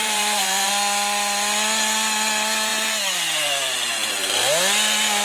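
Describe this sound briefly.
Two-stroke chainsaw revving high, dropping back briefly and revving again.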